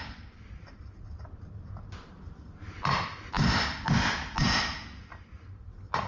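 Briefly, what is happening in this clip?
Lump hammer striking a metal pipe held on a clutch thrust bearing's carrier: sharp, ringing metallic blows in groups of two to four with short pauses between, driving the seized bearing off the carrier.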